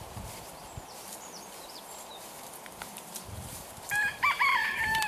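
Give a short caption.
Chicken calling.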